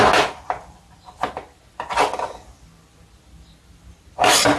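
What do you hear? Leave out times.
Small machined aluminium blocks and a steel engineer's square knocking and clinking against a stainless steel bench top as they are handled and lined up, in several short clusters of sharp taps with quiet between them.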